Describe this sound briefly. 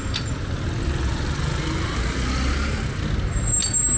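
City street traffic close by: the low, steady running of bus and car engines.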